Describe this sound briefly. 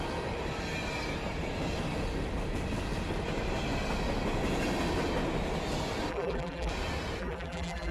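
CSX freight train's tank cars and covered hopper cars rolling past, with a steady rumble and wheels clicking regularly over the rail joints.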